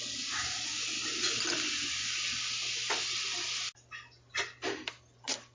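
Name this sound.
hand tool on wood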